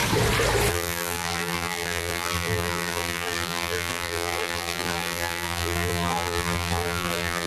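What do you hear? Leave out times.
Steady trickle of running water, with a few soft clicks from eating rice by hand.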